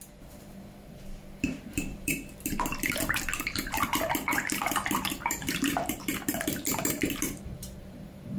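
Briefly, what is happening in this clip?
Breaded chicken nuggets frying in hot oil.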